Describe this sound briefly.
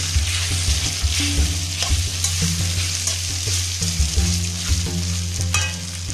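Steamed rice fingers (fara) frying with spices in a metal pan: a steady sizzle with crackles as they are stirred and turned with a spatula.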